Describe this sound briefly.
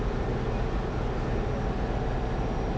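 Steady drone of running machinery in a ship's machinery room: a constant low hum with a few faint, steady whining tones above it.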